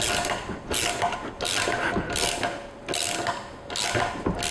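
13 mm ratcheting wrench clicking in short bursts about twice a second, with each back-swing, as it winds down the bolt of a valve spring compressor. Each turn compresses a valve spring to expose the valve keepers.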